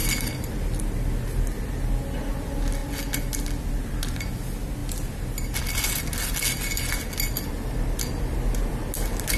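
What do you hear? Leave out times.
Glassware and utensils clinking as they are handled: scattered small clicks and light ringing taps.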